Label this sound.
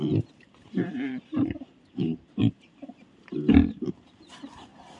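pig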